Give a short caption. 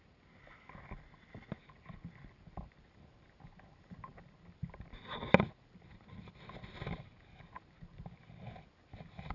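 Scattered clicks and taps close to the microphone.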